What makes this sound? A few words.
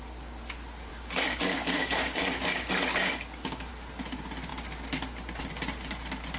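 immersion blender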